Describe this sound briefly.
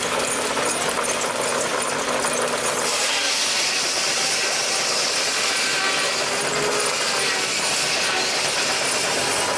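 Steam-powered sawmill running: the large circular saw blade cuts a log on the carriage, and sawdust is thrown out through the chute.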